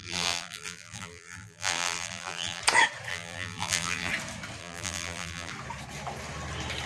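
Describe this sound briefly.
Gray (Hanuman) langurs feeding on grain scattered on concrete: irregular scuffling and rustling.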